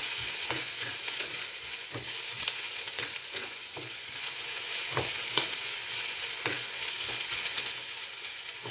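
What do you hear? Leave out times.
Chopped onion sizzling steadily in hot oil in a frying pan, stirred with a metal utensil that scrapes and clicks against the pan now and then.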